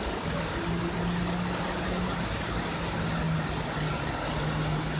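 Heavy tropical rain pouring down onto wet pavement and vehicles, a steady hiss of rainfall. About half a second in, a low steady hum joins it and continues under the rain.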